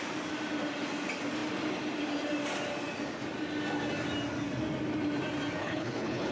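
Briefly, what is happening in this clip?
Double-stack intermodal container cars rolling past close by: a steady rumble of steel wheels on rail, clicks over rail joints and a held whine from the wheels.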